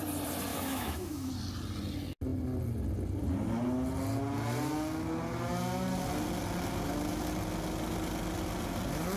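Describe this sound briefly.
Race car engine accelerating hard, its pitch climbing and dropping back at each gear change.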